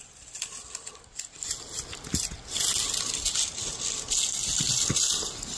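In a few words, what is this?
rustling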